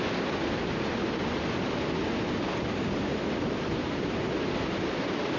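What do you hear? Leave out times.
Steady wash of sea surf breaking and running over a rocky, pebbly shore.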